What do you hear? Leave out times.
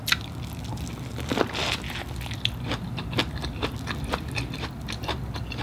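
Close-miked eating: a person chewing and biting corn on the cob from a seafood boil, with many small wet mouth clicks and four louder crunching bites spread through.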